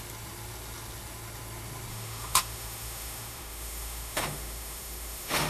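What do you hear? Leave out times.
A metal cook-pot lid is lifted off a pot of boiling water.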